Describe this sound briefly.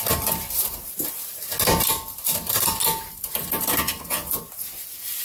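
Steel pry bar levering a front brake caliper off its disc, with irregular metallic knocks, clicks and scrapes, some clanks ringing briefly.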